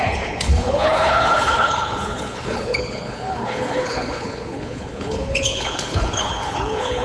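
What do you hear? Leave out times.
Badminton play in a large hall with a wooden floor.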